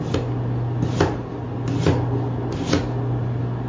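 A kitchen knife slicing a raw potato thin on a cutting board: four crisp cuts just under a second apart, each ending in a knock of the blade on the board.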